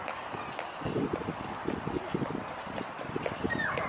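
Footsteps on a concrete sidewalk: a small child's rubber rain boots and the steps of someone following, many short irregular steps.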